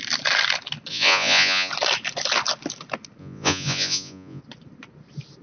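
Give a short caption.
A foil trading-card pack wrapper being torn open and crinkled.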